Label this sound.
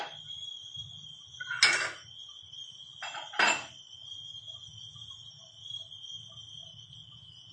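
utensils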